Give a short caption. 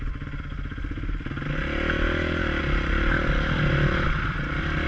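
Honda CRF250X dirt bike's single-cylinder four-stroke engine at low speed, its revs rising and falling in short pulls of the throttle.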